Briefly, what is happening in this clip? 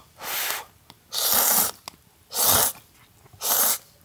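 Seven short bursts of hiss with pauses between them.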